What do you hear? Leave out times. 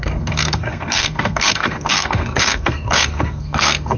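Ratcheting screwdriver clicking as it is worked back and forth, driving in the top screw that holds a door mirror to the door.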